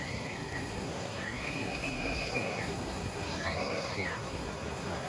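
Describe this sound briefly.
Class 6 whitewater rapids of the Niagara River rushing, a loud, steady noise of water.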